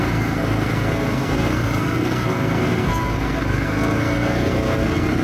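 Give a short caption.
Off-road buggy's small petrol engine running at a steady speed as it drives along a rough dirt trail.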